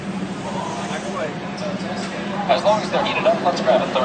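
Test Track ride vehicle running with a steady hum, under people's voices that grow louder near the end.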